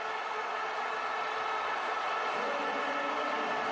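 Football stadium crowd cheering a goal: a steady, continuous roar of many voices.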